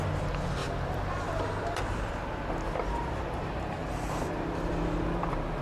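Steady low hum, with a sharp click about one and a half seconds in as the Suzuki Smash 115's seat is unlatched and lifted. A few small clicks near the end as the fuel tank cap is handled.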